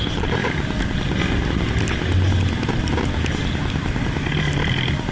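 Footsteps of someone walking across an asphalt parking lot, with wind rumble on the microphone and a faint low hum of engines.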